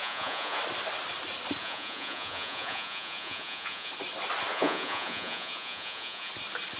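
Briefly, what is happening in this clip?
Polar bear splashing into and swimming in a pool.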